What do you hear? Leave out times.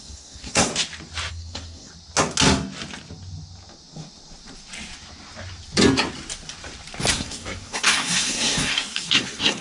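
Cordless DeWalt drill/driver driving screws through a plastic fitting into a furnace's sheet-metal cabinet. It runs in three bursts.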